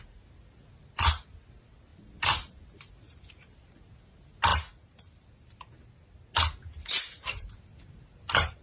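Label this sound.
slime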